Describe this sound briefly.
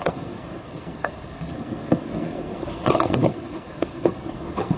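Handling noise: a dozen or so small, irregular clicks and taps.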